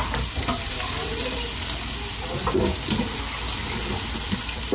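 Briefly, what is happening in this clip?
Chopped onions frying in hot oil in a pan, a steady sizzle, with a few sharp knocks over it.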